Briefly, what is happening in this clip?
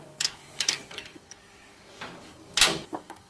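Workshop handling sounds as a motorcycle's plastic tank side panel is unscrewed with an Allen wrench and lifted off: about six sharp clicks and knocks of metal tool, screws and panel, spread out, the first few ringing briefly.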